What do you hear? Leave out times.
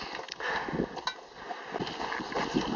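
Footsteps on a stony mountain trail: scattered clicks and scuffs of boots on rock and gravel over light wind on the microphone.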